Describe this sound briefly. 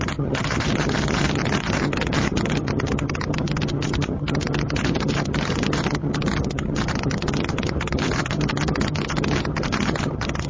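Off-road race vehicle driven fast over rough desert ground, heard from inside the cab.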